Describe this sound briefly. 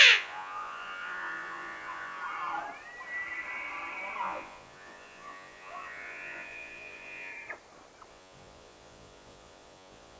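Bull elk bugling: several high, whistling calls that slide steeply down in pitch, some holding a high note first.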